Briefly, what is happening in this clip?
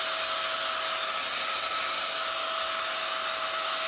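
Hitachi G10SB4 angle grinder (100 V, 720 W) running free with no load.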